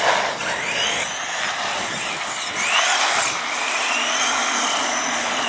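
Tamiya Gravel Hound RC buggy's electric motor whining. It rises in pitch as the buggy accelerates and falls away again, several times over, with the rush of its tyres on asphalt underneath.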